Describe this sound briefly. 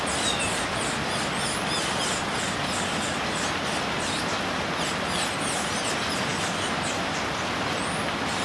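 Small birds giving short, high chirps here and there over a steady background hiss.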